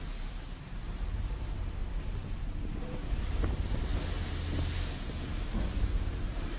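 Low, steady rumble with a rushing hiss: storm wind and heavy seas heard from aboard a ship, with the ship's own hull and engine noise underneath.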